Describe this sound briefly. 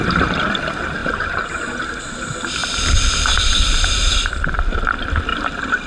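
Scuba diver breathing through a regulator underwater.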